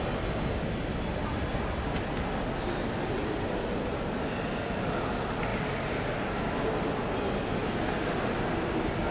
Hbf Bremen - main station, hall ambience
Bremen main stattion, great hall ambience on a Sunday evening
(Sony PCM D50, DPA4060)
Bremen, Germany, September 2014